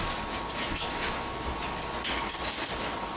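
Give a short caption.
Irregular clicks and light metallic clinks at a wire birdcage, with a few brief squeaks among them.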